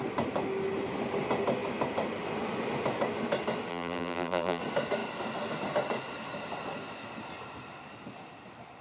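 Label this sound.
level crossing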